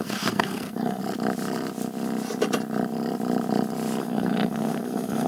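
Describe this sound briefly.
Domestic cat purring steadily.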